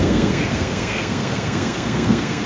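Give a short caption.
Steady rain falling.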